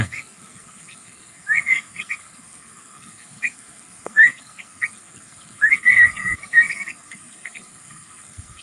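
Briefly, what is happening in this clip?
Young trucukan (yellow-vented bulbul) giving short, rising chirps in scattered bursts.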